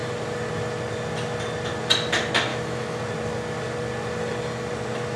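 Three light metallic taps of a hammer on steel about one and a half seconds in, a quarter second apart, over a steady hum.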